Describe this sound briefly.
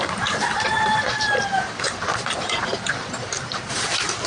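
Close-up eating sounds: chewing and lip-smacking on fried banana cue, with forks clicking.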